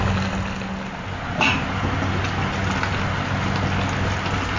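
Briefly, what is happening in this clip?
Thick red chilli gravy with chicken simmering and bubbling in a steel wok, a steady bubbling hiss with a low hum underneath. A few short pops or knocks.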